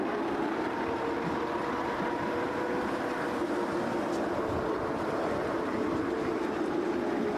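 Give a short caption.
Narrow-gauge passenger coach running along the track, heard from on board: a steady rumbling ride with a continuous droning tone that wavers slowly in pitch.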